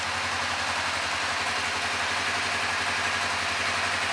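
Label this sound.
motorcycle engine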